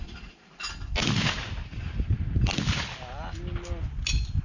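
Two loud shotgun shots about a second and a half apart, each ringing out briefly, fired at a called pair of clay targets; a fainter sharp crack follows near the end.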